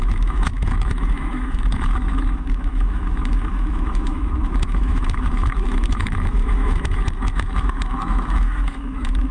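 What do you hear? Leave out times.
Mountain bike ridden along a cross-country trail, heard through the GoPro Hero4 Black's microphone: steady wind rumble on the microphone under tyre noise, with frequent small clicks and rattles of the bike over rough ground.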